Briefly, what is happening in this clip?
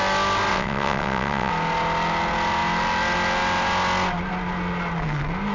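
Simca 1000 rally car's rear-mounted four-cylinder engine heard from inside the cabin, driven hard on a stage: it revs up and down continuously as the driver shifts and lifts for corners.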